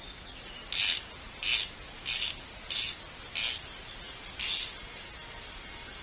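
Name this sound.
metal parts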